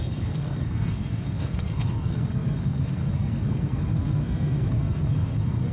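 Steady low rumbling outdoor background noise that cuts in abruptly just after the start, with a few faint clicks around the middle.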